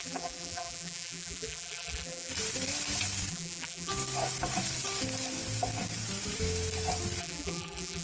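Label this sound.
frying food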